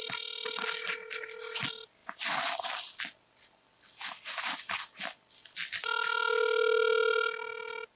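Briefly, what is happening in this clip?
Phone ringback tone heard over a smartphone's speakerphone.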